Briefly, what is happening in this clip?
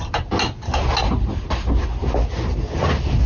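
Hunter Original ceiling fan starting up, run without its oil: faint.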